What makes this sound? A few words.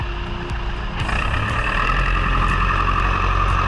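vehicle engine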